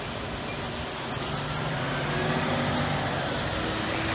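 Waiting road traffic moving off across a railroad grade crossing: a truck engine running and growing louder from about a second in.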